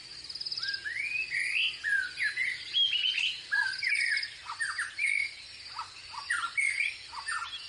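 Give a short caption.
Woodland birds singing, many quick chirping and whistled phrases overlapping, over a steady high insect buzz.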